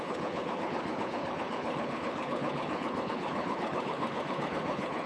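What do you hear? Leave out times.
A Royal Enfield Classic Signals 350's single-cylinder engine idling through its stock silencer with an even beat.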